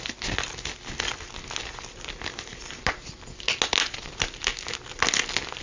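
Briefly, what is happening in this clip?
Blocks of dyed gym chalk being squeezed and broken apart by hand: dry crunching and crumbling, with irregular sharp snaps as pieces break off.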